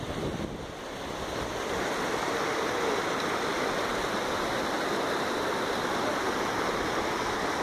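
Glacier-fed mountain stream cascading over boulders: a steady rush of water that grows a little louder about two seconds in.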